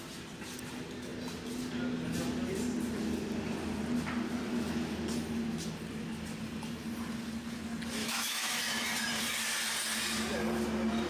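A steady low mechanical hum with a constant tone runs throughout, and a loud hiss of about two seconds bursts in a little over seven and a half seconds in.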